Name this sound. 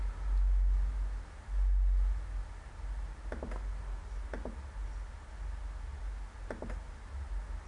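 mouse and keyboard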